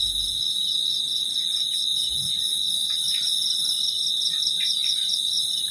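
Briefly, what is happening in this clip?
Night chorus of crickets and other insects: several steady high-pitched trills layered together, one of them pulsing, with scattered faint snaps and knocks.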